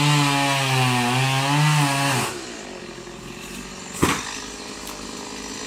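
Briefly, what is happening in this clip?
Two-stroke chainsaw cutting into the crown of a coconut palm.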